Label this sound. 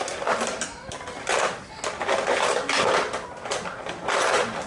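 toy car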